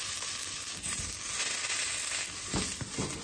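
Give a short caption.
Rice sizzling in a hot wok while a wooden spatula scrapes, pushes and taps it around the pan in irregular strokes, breaking up a clump of fried rice made from frozen rice.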